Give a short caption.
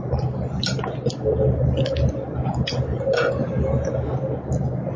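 Fingers mixing rice with egg curry on a plate: scattered soft clicks and wet squishes.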